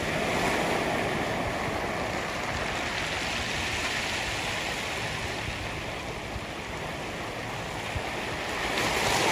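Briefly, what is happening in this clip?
Surf breaking and washing over a pebble beach, mixed with a shallow stream rippling across the stones.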